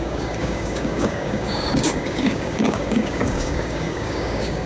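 A rigid cardboard gift box being handled and its lid worked off: a few soft knocks and a click, with faint rubbing of cardboard.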